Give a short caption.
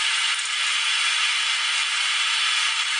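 Wrench and steel parts of a hydraulic shop press clinking and rattling as the press is unbolted and taken apart, a dense run of small metallic clicks over a steady hiss.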